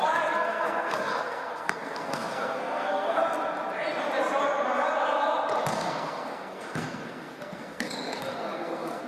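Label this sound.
futsal game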